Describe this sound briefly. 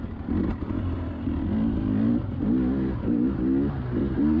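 Dirt bike engine under load on a rocky climb, revving up and down with constant throttle changes.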